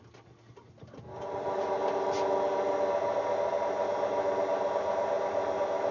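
Workshop machinery starts about a second in and then runs steadily with a constant whine, while a waxed pen blank spins on the wood lathe and is buffed with a cloth. There is a single click about a second after it starts.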